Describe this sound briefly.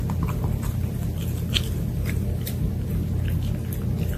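A small dog biting and chewing wheatgrass blades: irregular faint crunches and clicks, over a low steady hum.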